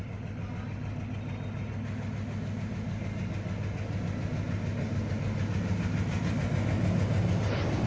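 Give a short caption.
Locomotive approaching and passing close by.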